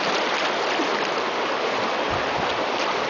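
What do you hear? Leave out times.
Fast river current rushing over shallow riffles, a steady hiss of moving water, the river running high on water released from the dam.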